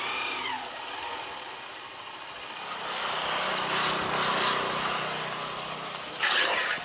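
A motorcycle engine passing along the road, growing louder to its closest point about halfway through and then fading. A short, loud noise comes just before the end.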